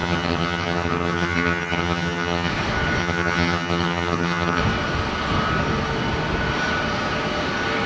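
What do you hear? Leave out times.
Jet engines of taxiing airliners, among them a Frontier Airbus A321neo's Pratt & Whitney geared turbofans, running at taxi power: a steady rumble and whine with a few held tones, swelling slightly now and then.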